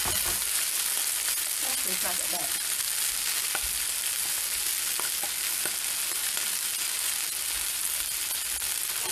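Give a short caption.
A cheeseburger sizzling steadily in a nonstick frying pan as it is reheated.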